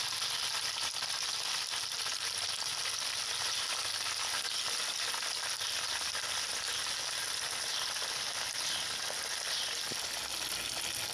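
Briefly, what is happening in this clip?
Whole small chickens deep-frying in a pot of hot oil: a steady sizzle of bubbling oil with a few faint pops.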